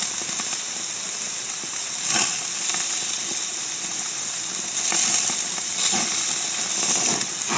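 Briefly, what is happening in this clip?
Wagyu slices sizzling on a yakiniku grill.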